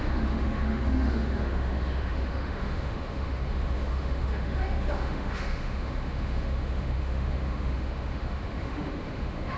Taipei Bridge Station, New Taipei city - the MRT stations